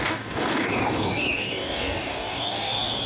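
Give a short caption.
ARRMA Mojave 4S RC truck's brushless electric motor whining up and down as it is revved hard, with its tyres scrabbling and sliding on the pavement.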